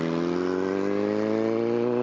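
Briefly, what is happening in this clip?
Sport motorcycle engine blipping, its note sagging as the bike pulls away from a standstill.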